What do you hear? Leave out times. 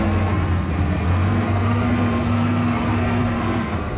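Diesel engines of large wheel loaders, among them a Cat 980, running together and revving up and down in turns as the machines lift and work their buckets while loading a dump truck.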